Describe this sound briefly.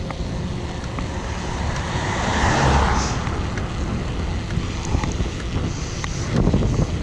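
Wind rushing over the microphone and tyre noise of a mountain bike coasting down a paved road.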